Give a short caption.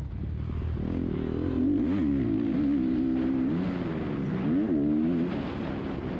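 450cc four-stroke motocross bike engine revving up and falling back again and again as it is ridden hard through corners and straights, with wind rush on a helmet camera.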